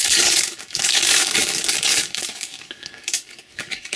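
Foil wrapper of a trading-card booster pack being torn open and crinkled by hand: loud crinkling for about two seconds, then quieter rustling.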